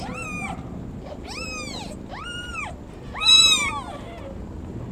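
Newborn kittens mewing: a run of five or six short, thin, high-pitched cries that rise and fall, the loudest and longest about three and a half seconds in.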